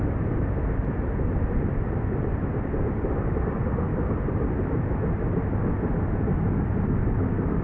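Steam locomotive Flying Scotsman, a three-cylinder LNER A3 Pacific, working hard on a climb, heard from far off: its exhaust blends into a steady low rumble with no separate beats.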